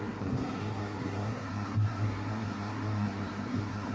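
Low steady hum with a faint hiss, the background tone of a video-call audio line, with a faint brief sound about two seconds in.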